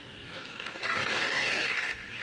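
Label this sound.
toy train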